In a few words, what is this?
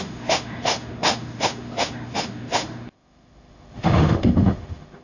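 clicks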